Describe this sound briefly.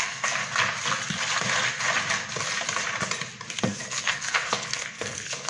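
Flour and a little water being mixed into dough in a plastic bowl: quick, continuous scraping and rubbing against the bowl.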